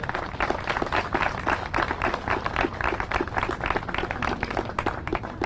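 Audience applauding: many hands clapping in a dense, continuous patter.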